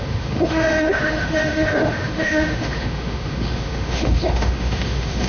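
A flying insect buzzing in short spells at a steady pitch for about two seconds. About four seconds in there is a low thump with a few short squeaky sounds.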